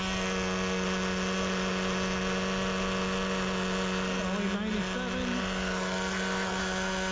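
Traxxas Rustler 2.5's small two-stroke nitro glow engine idling steadily at one even pitch while it is being broken in.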